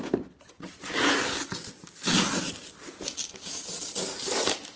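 Cardboard shipping box and its packing tape being pulled, scraped and torn at as a dog works its nose and mouth at it and a hand pulls at the tape: several short rough tearing and rustling spells.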